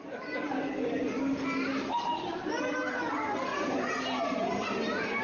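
A group of young children playing, many high voices overlapping as they call out and chatter excitedly.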